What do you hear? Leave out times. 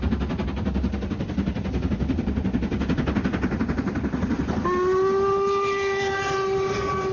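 LMS Stanier Black Five 4-6-0 steam locomotive working a train with rapid exhaust beats.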